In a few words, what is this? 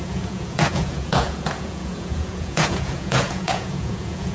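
bouncing ball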